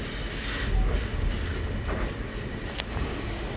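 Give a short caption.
Passenger train pulling slowly out of a station, heard from an open coach door: a steady low rumble of the moving coaches with scattered sharp clanks of wheels over rail joints.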